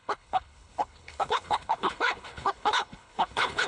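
A Big Red Broiler hen clucking in a run of short, quick calls that come in clusters, with a brief pause about a second in, as she is cornered and caught by hand.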